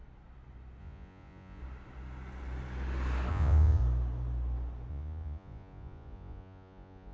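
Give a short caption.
A car passing by outdoors.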